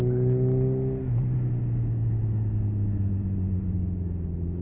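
Suzuki B-King motorcycle's inline-four engine pulling along with its pitch slowly rising, then easing off about a second in and running steadier with wind rush, heard from a camera mounted on the bike.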